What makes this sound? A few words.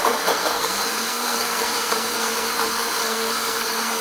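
blender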